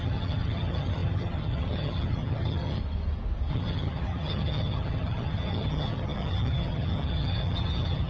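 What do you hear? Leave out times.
Steady low rumble of road and engine noise inside a moving vehicle's cabin, unchanging throughout.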